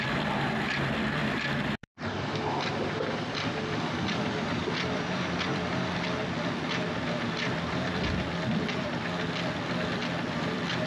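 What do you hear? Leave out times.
Bicycle being pedalled on a direct-drive (wheel-off) turbo trainer.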